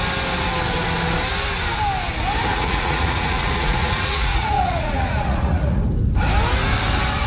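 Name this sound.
electric chainsaw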